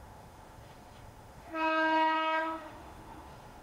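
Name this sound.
train horn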